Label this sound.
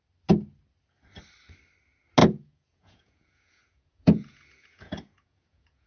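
impacts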